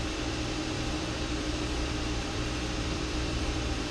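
Steady room tone: a low electrical-sounding hum with an even hiss, and nothing else happening.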